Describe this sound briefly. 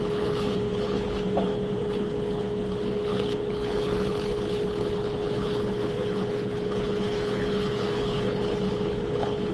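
Small rotary tool running at a steady pitch, its sanding drum working against the edge of a wooden fidget spinner.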